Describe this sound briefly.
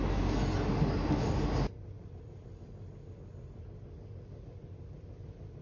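Old sleeper train running.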